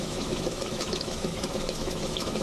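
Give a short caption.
Thick shrimp curry bubbling in a metal pot with many small pops.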